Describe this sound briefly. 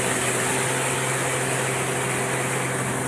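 Aerobatic monoplane's piston engine and propeller heard from inside the cockpit: a steady low drone with air hiss over it.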